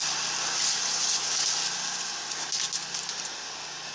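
Leaves and branches rustling and crackling as someone climbs about in a tree, with a few scattered sharp snaps or clicks, a cluster of them near the end.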